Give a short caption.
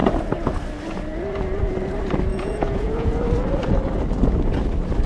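Electric-assist mountain bike ridden over a rough trail.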